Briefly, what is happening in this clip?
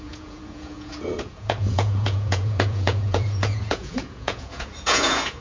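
Hands patting out a maize-flour roti (makki di roti) between the palms.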